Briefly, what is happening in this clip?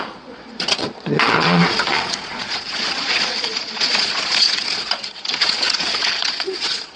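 Old newspaper being picked up and pulled open by hand, crinkling and rustling.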